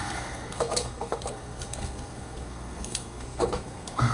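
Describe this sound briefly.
Plastic parts of a Transformers action figure clicking and rattling as it is twisted and folded by hand.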